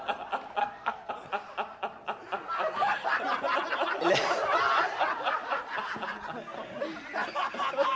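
A group of people laughing hard in quick repeated bursts, with one louder outburst about halfway through.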